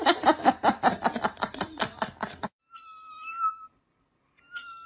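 Kitten mewing rapidly, about five short cries a second, which stops abruptly. After a pause a cat gives two long, level meows about two seconds apart.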